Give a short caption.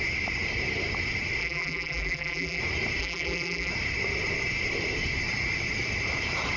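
A chorus of crickets trilling: a steady, unbroken high-pitched chirring that does not change.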